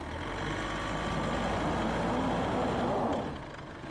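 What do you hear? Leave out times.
Pickup truck engine pulling under load as it tows a stuck van through snow on chained tyres.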